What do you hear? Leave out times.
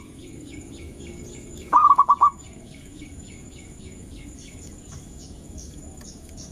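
Zebra dove (perkutut) cooing.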